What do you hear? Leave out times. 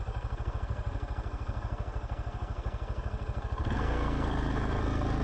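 Yamaha Serow's single-cylinder four-stroke engine idling steadily.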